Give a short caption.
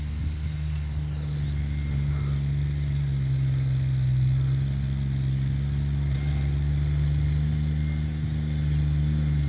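Kubota BX subcompact tractor's diesel engine running steadily under heavy load while driving a PTO rotary tiller buried in the soil. It grows louder as the tractor comes closer.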